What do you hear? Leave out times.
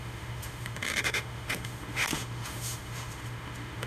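Unboxing: a cardboard retail box and its packing being handled and opened, with scattered rustles and sharp clicks.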